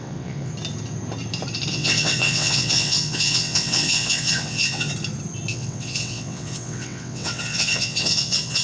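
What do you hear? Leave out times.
Insects calling: a thin, steady high tone, with loud, dense buzzing choruses that start and stop several times.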